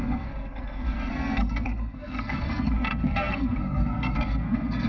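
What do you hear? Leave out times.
ATV engine running while riding a dirt trail, its sound rising and falling with the throttle.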